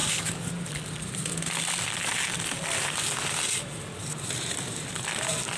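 Dried mud slab being broken apart and crumbled by hand, with crackling snaps of the pieces and gritty crushing. Near the end the dry mud is crushed to powder between the fingers.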